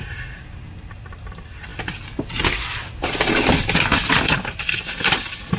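Sheets of paper rustling and crinkling as they are handled and sorted by hand, in irregular little bursts that start about two and a half seconds in.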